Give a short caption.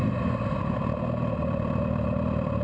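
Vehicle engines running in slow stop-and-go highway traffic, a steady hum with a hiss over it.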